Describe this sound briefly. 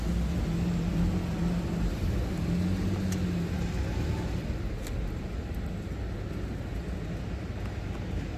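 Royal Enfield motorcycle engine idling steadily.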